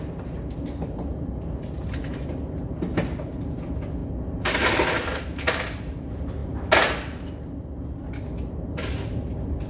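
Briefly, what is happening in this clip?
Scattered sharp knocks and clicks, a handful of louder ones among many small ones, over a steady low rumble.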